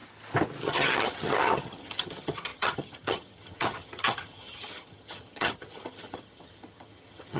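Plastic shower-curtain track and folding curtain being handled and fitted against a wall: a rustling swish about a second in, then a run of sharp plastic clicks and knocks.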